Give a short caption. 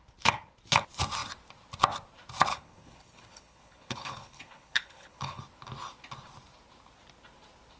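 Chef's knife slicing a Korean green onion (daepa) thinly on a wooden cutting board.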